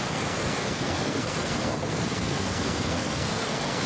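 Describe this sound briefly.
Falls of Dochart on the River Dochart in spate: a loud, steady roar of white water pouring over rocks.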